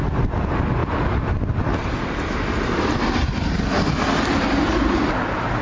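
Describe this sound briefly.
Steady outdoor road traffic noise, with wind on the microphone adding a low rumble.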